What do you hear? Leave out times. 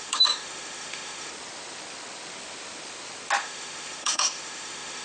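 A few sharp clicks over faint steady hiss.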